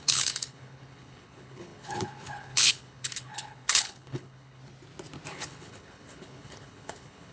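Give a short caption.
Cardboard box being handled and opened: a series of sharp scrapes and clatters of cardboard flaps.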